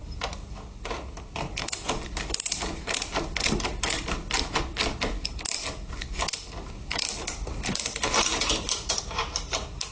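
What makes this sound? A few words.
ratchet wrench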